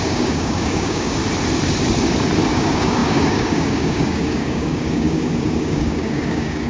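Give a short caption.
Sea surf breaking and washing onto a rocky shore and concrete slipway: a steady rushing roar, with wind buffeting the microphone.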